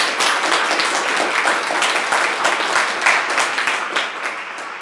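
Applause: many hands clapping together, thinning out and growing quieter near the end.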